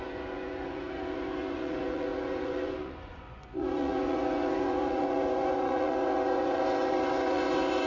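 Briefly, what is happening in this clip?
Freight locomotive's multi-note air horn sounding long blasts broken by short gaps.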